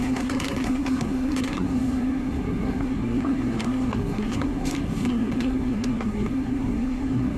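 Steady hum of a parked car running, heard from inside the cabin, with one constant droning note over a low rumble. A few light clicks and rustles of handling come in the first couple of seconds and again around the middle.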